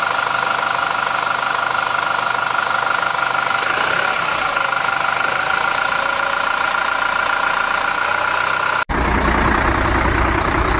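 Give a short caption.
WPL RC model trucks driving over dirt: a steady whine from their electric motors and gears.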